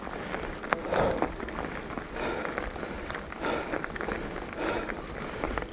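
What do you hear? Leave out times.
Specialized Enduro mountain bike riding over a dirt trail strewn with dry leaves: a steady rolling tyre noise with continual irregular crackling, clicks and rattles from the tyres and bike over the bumps.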